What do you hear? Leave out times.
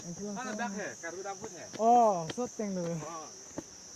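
Steady high-pitched buzz of insects calling in chorus, unbroken throughout.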